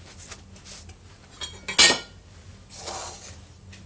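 One sharp metallic clink of a kitchen utensil knocking against a pan or the counter about two seconds in, followed a second later by a soft rustle of handling.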